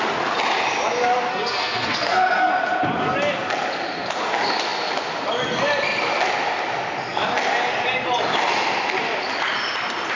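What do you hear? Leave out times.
Squash rally: the ball is struck by rackets and hits the court walls in a run of sharp knocks that echo in the enclosed court, over murmuring voices.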